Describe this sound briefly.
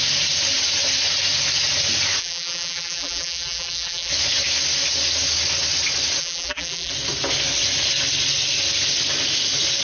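Fish pieces shallow-frying in oil and masala in a wok, a steady sizzling hiss with a few faint ticks.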